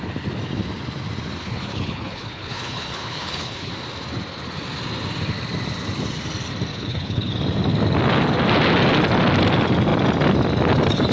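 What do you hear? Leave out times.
Armoured military vehicles, eight-wheeled armoured personnel carriers among them, driving past.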